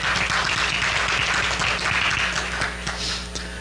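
Congregation applauding, the clapping thinning out and dying away over about three seconds.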